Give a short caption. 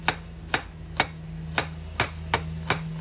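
Chef's knife slicing a red onion on a wooden cutting board.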